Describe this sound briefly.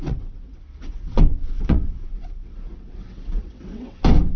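Steel floor repair panel being fitted into a car's floor pan: irregular knocks, thuds and clanks of sheet metal against the body.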